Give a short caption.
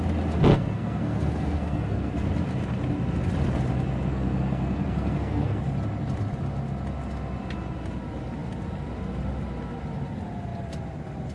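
Caterpillar C13 diesel engine of an MCI D4500CL coach, heard from inside the bus. It idles steadily.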